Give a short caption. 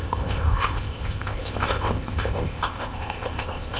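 Close-miked biting and chewing of a sauce-dipped, breaded fried chicken drumstick: irregular crunching crackles, some louder bites standing out, over a steady low hum.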